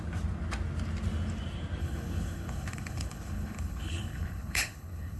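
Small plastic clicks and taps as a screwdriver works the battery-cover screw on a toy RC car's plastic remote control, with one sharp, louder click about four and a half seconds in. A steady low hum sits underneath.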